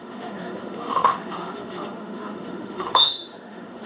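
Pet food bowl clinking on a tile floor: two sharp clinks about two seconds apart, the second louder with a brief high ring, over a steady low rustle.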